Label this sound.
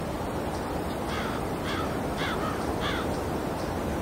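crow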